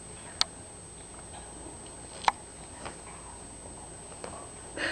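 A bulldog puppy moving about on a fleece blanket in its pen: two sharp clicks about two seconds apart, then a short rustle near the end, over a steady hiss.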